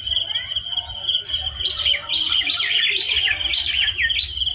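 Birds chirping, with a run of short falling chirps in the middle, over a steady, high, pulsing insect trill.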